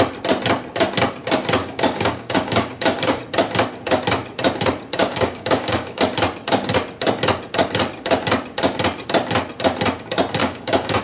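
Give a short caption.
3D-printed plastic watch escapement ticking as it runs.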